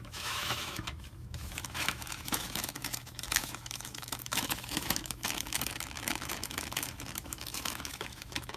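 Clear plastic parts bags crinkling and rustling as they are handled, a continuous run of sharp crackles.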